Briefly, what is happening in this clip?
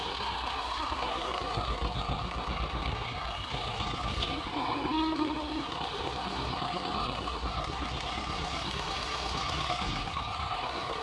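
Diesel farm tractor engine running while it pushes manure through a barn.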